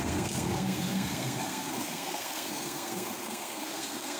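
Two-car Keihan Ishiyama Sakamoto Line high-floor tram running over street track: a low rumble of wheels and motors that fades as it moves away, with a sharp click about half a second in.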